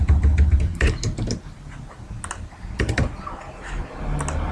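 Computer keyboard typing: a few scattered, separate keystrokes over a steady low hum.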